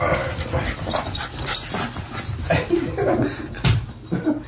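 A dog whimpering and whining in a few short, wavering cries spread across the moment.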